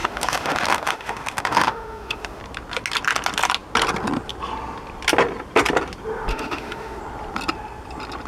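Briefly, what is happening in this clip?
Clear plastic blister pack and cardboard card being torn open by hand to free a diecast toy car: bursts of crackling, clicking plastic.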